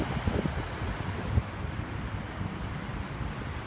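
Street traffic: cars driving through a city intersection, a steady low rumble with wind buffeting the phone's microphone. A brief low thump about one and a half seconds in.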